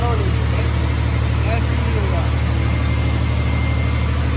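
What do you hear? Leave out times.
A steady, loud low drone from an idling engine or similar motor, unchanging throughout, with faint voices in the background.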